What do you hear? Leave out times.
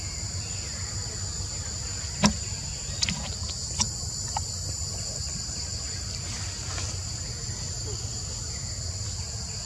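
A steady, high-pitched insect drone on two constant pitches from the forest, over a low background rumble.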